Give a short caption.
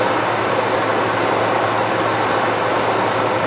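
Kearney & Trecker 2H horizontal milling machine running under power, its arbor-mounted cutter taking a cut in metal: a steady, even mechanical running noise.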